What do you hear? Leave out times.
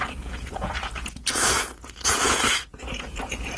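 Close-miked eating of spicy buckwheat cold noodles: several short loud slurps of noodles and broth, with wet chewing between them.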